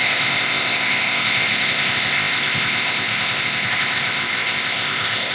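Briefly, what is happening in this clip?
Genesis benchtop belt-and-disc sander running steadily while a wooden corbel is pressed against the moving sanding belt to shape its curved edge. The motor hum and belt noise stay even throughout.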